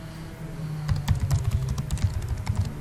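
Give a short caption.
Typing on a computer keyboard: irregular runs of key clicks with short pauses between, over a low background hum.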